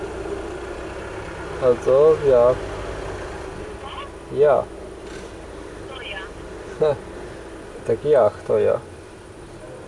Vyšné Nemecké, Slovakia - Crossing into Ukraine
Waiting at the Slovak-Ukrainian border with a guy from Uzhhorod. Binaural recording.